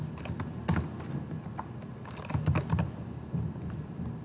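Typing on a computer keyboard: scattered, irregular key clicks, with one much louder click near the end.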